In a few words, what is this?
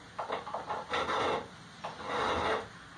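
file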